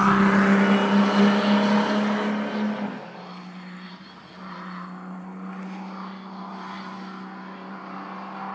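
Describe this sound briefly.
March 86G sports prototype's Buick V6 racing engine at speed on track.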